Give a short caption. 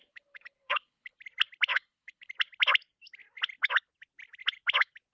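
Common quail calling: sharp, short notes repeated over and over.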